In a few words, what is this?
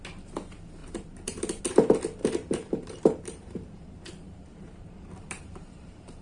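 wire handling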